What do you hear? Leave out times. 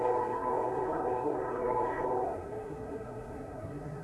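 Amtrak train's horn sounding a chord of several notes in long blasts.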